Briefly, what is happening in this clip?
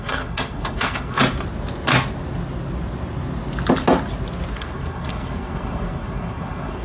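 Plastic clicks and clacks of a Sony TCM-150 handheld cassette recorder as a cassette is loaded and the door shut.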